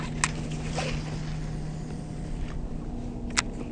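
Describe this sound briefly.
Electric trolling motor on a bass boat humming steadily.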